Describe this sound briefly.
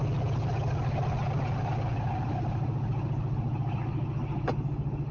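Diesel locomotive engine running under load as it pushes a commuter train away, a steady low drone that slowly fades.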